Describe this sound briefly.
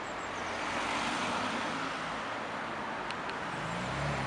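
Car and traffic noise: a steady rush.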